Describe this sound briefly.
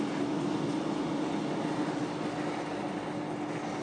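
Passenger train running at speed, heard from on board: a steady rumble of wheels on rail with a droning tone underneath and occasional faint rail clicks.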